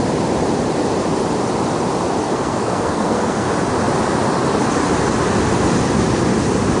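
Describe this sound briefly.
Ocean surf breaking and washing up a sandy beach.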